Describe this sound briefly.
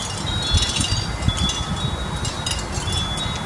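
Wind chimes tinkling, with short high ringing notes at irregular intervals over a low rumble.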